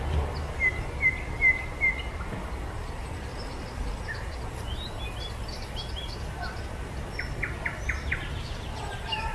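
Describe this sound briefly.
Several songbirds calling and singing at once: scattered chirps, short trills and quick series of notes, over a steady low rumble.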